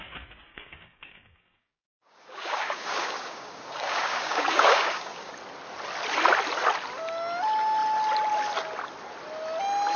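Water washing against a shore in repeated swells, each about a second long. A bird calls twice over it, each call a lower note stepping up to a long held higher note, and there are quick rising chirps near the end.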